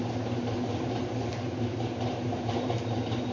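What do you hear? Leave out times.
Steady low mechanical hum with no change in level.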